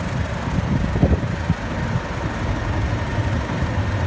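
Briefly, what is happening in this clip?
Class 37 diesel locomotive D6729 (English Electric V12 engine) running slowly past, its engine hum low and steady.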